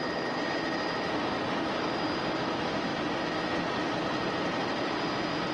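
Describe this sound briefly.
Helicopter engine and rotor noise heard from inside the cabin in flight: a steady rush with a constant high whine on top.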